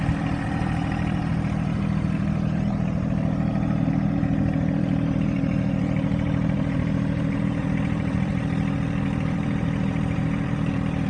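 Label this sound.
tractor engine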